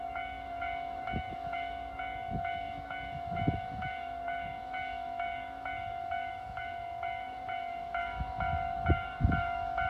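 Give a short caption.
A railway level-crossing bell rings in a steady, even rhythm.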